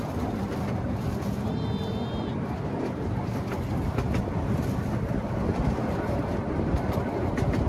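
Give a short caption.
Miniature railway train running along its 12-inch gauge track, heard from an open passenger carriage: a steady rumble of wheels on rails with a few faint clicks.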